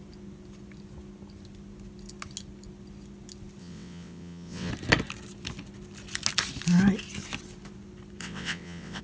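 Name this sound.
paint scraper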